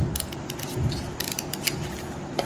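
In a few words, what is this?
paper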